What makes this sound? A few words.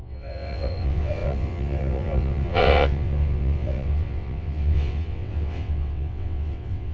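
truck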